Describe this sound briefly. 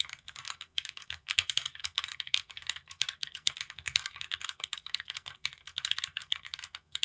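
Steady typing on a 60% mechanical keyboard with Gateron Black Ink linear switches fitted with stock UHMWPE stems, in an aluminium case with a brass plate and GMK Delta keycaps. It is a dense run of keystroke clacks with a few short pauses.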